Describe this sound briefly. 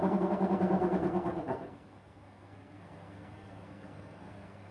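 Hotpoint NSWR843C washing machine running mid-cycle.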